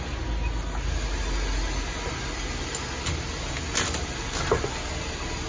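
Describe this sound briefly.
Chef's knife working through a fresh mackerel on a wooden chopping board.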